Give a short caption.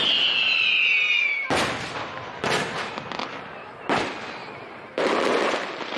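Aerial fireworks display.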